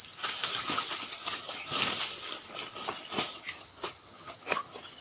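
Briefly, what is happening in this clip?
Two junglefowl roosters fighting: repeated bursts of wing flapping and scuffling.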